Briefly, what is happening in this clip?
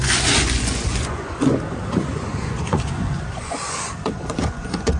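Handling noises around a bagged-ice freezer and a minivan: the freezer door opening and shutting, a plastic bag of ice crinkling as it is lifted out and set down on the pavement, scattered knocks and clicks.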